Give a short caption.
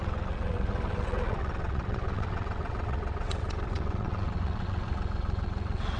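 Deutz-Fahr 55F tractor's diesel engine running steadily while the tractor pulls a cultivator between crop rows.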